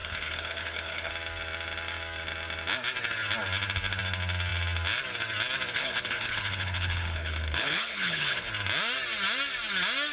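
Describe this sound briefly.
The 29cc two-bolt two-stroke engine of a large-scale RC buggy, running with its clutch removed so it revs free with no load.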